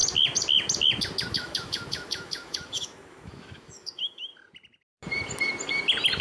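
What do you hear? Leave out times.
Birdsong ambience: many small birds chirping and trilling.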